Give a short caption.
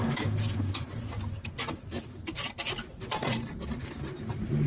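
Scattered sharp metal clicks and taps as two screwdrivers pry a rear brake drum off its hub.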